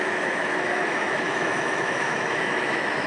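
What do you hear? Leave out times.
Steady din of a busy exhibition hall: scale RC trucks running with their engine noise over a background murmur of visitors' voices.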